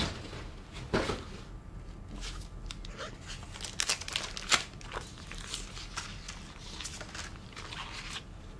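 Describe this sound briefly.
Accessory packaging being handled and opened by hand: cardboard box and plastic wrapping crinkling, with a few sharp knocks and taps.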